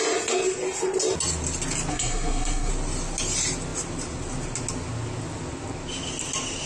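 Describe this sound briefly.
Metal ladle clinking and scraping against the inside of a stainless-steel pressure cooker pot as cooked rice is stirred and fluffed, in scattered sharp clinks.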